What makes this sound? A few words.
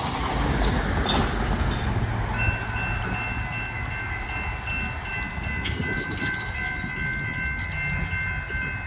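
crossing bell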